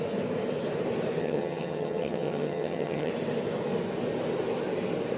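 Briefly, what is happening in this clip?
MV-22B Osprey tiltrotor's turboshaft engines and proprotors running loudly and steadily.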